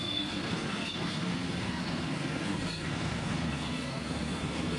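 Freight train of coal hopper cars rolling past, a steady heavy rumble of wheels and cars, with thin high-pitched wheel squeal coming and going as the wheels grind through the sharp curve.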